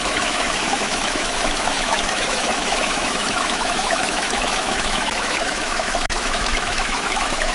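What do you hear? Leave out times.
A small stream flowing: a steady, unbroken rush of running water.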